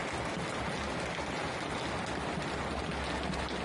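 Heavy rain pouring down steadily, a dense hiss full of small drop impacts on leaves and wet ground.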